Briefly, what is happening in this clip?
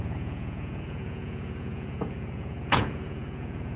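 1991 GMC Typhoon's turbocharged 4.3-litre V6 idling steadily after a cold start.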